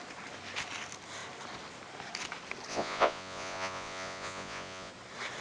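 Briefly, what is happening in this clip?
Footsteps through grass.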